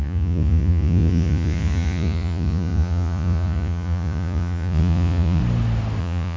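Road traffic: a motor vehicle's engine rumbling close by. A steadier engine hum comes in about four and a half seconds in.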